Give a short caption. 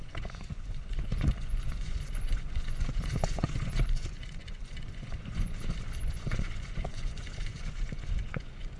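Mountain bike descending a rough dirt and leaf-covered trail: tyres rolling over the ground under a steady low rumble, with frequent clicks and knocks as the bike rattles over bumps.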